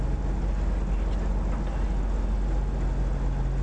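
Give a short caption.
Steady drone of the Zeppelin NT airship's piston engines and propellers heard inside the gondola, an even low hum under cabin noise.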